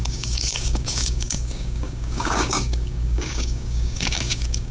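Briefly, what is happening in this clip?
Trading card being slid into a clear plastic sleeve and holder by hand: soft plastic rustling and scraping with scattered small clicks, over a faint steady low hum.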